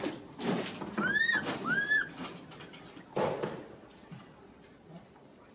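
Baby macaque giving two short whistle-like coo calls, each rising then falling in pitch, about half a second apart, amid light scuffing. A single sharp knock about three and a half seconds in is the loudest sound.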